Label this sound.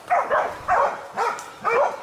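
dog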